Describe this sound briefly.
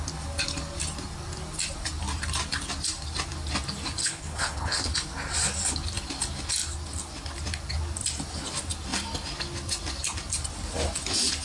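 Close-miked chewing of chili-fried pork and shrimp: a run of irregular wet mouth clicks and smacks, over a faint low hum.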